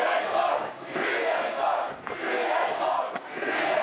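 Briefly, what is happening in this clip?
Large concert crowd of thrash metal fans chanting and shouting together.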